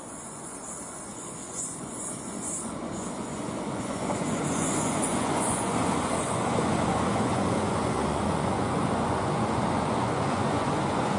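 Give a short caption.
Northern Ireland Railways Class 3000 diesel multiple unit drawing into the platform.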